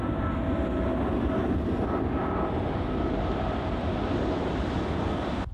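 Jet airliner engines running loud and close: a broad rushing noise with a steady whine over it. About five and a half seconds in it cuts off abruptly, leaving only low wind rumble on the microphone.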